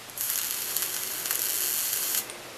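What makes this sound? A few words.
vape coil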